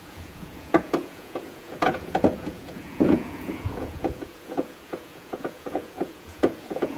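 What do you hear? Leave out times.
Hand-tool work.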